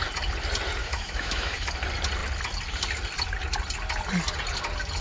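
Diesel poured slowly from a clear container through a wire-mesh strainer funnel into a tractor's fuel tank, trickling and dripping as the tank is topped back up to its mark. A steady low rumble runs underneath.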